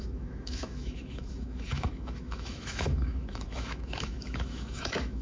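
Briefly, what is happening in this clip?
Tarot cards being handled: scattered soft clicks and papery slides as cards are drawn from the deck and laid onto the table.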